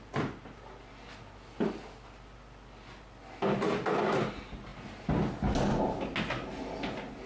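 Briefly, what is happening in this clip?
Kitchen door and handling sounds: a string of separate knocks and clunks as a door is opened and closed and things are moved about.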